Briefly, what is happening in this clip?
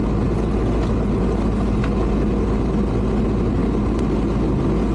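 Riding a motor scooter: steady engine and road noise under heavy wind rumble on the microphone.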